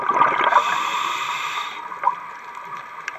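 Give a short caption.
Scuba diver breathing through a regulator underwater: a short hiss on each inhale and a gurgling rush of exhaled bubbles after it.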